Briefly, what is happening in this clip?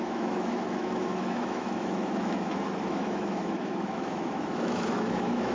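Motorcycle engine swapped into a small vintage tractor, running steadily as the tractor drives along.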